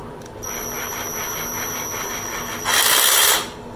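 Ryobi One+ 18V cordless reciprocating saw run free in the air on its variable-speed trigger. A light squeeze from about half a second in runs the motor quietly with a high whine. About three seconds in, a harder squeeze gives a much louder burst of the reciprocating blade for about half a second, then it stops.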